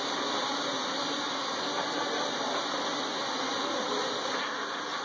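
ETFD2 multicopter's propellers and electric motors whirring steadily in a low hover, a constant loud buzz with faint steady motor tones in it.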